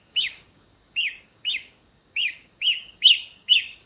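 Gosling peeping: eight short, high peeps, about two a second, each rising and then falling in pitch.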